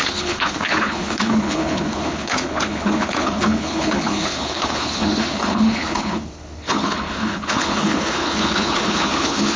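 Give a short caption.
Epson XP-8500 inkjet printer running: the paper feed and print-head carriage click and whir as it prints a print-head alignment pattern.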